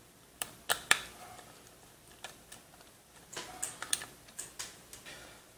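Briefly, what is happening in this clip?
Hand screwdriver driving screws through a metal 3.5-inch hard-drive tray into the drive: irregular small clicks and ticks of the driver tip and screws against the metal tray.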